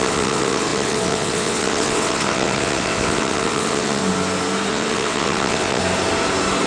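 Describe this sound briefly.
Shark Rotator Powered Lift-Away upright vacuum cleaner running steadily while pushed over carpet: a constant motor hum with a few steady tones under an even rushing noise.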